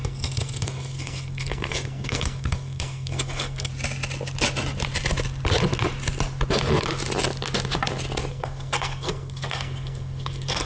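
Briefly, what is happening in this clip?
Plastic blister packaging and its card backing being cut with scissors and pulled open close to the microphone.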